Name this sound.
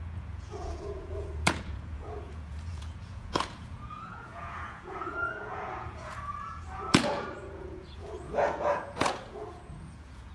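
catcher's mitt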